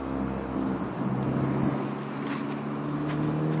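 Car engine idling steadily, with a few faint clicks in the second half.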